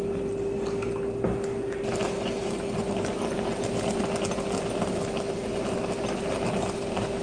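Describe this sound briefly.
Spicy tteokbokki sauce with rice-cake noodles and fish cake simmering in a frying pan: a steady bubbling crackle over a steady hum.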